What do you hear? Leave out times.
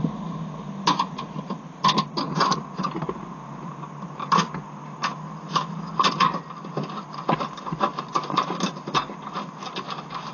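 Irregular metallic clicks and taps of hand tools on a bolt and washer while a tow-hitch bracket is bolted to a car's chassis rail, over a faint steady hum.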